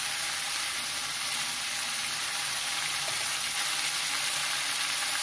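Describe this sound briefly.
Shrimp and petai in a yellow spice sauce sizzling steadily in a frying pan, stirred at times with a wooden spatula, over a faint steady hum.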